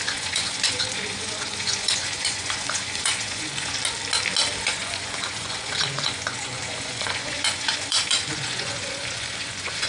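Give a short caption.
Masala frying faintly in oil in a clay pot, with scattered sharp clicks.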